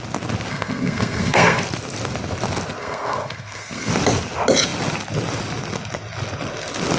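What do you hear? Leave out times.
A metal fork twirls and lifts sticky, sauced Korean instant noodles on a plate, making soft wet stirring sounds.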